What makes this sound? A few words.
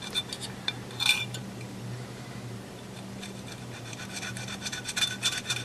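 sanding swab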